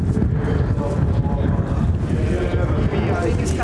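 Wind buffeting the microphone in a steady low rumble, with faint voices of people talking in the background.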